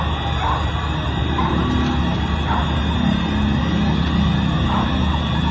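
Sirens wailing, short rising and falling glides, over a steady din of street noise.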